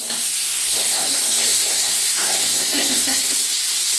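Hot oil sizzling loudly as food fries in a pan. The sizzle starts suddenly about a third of a second in and then holds steady.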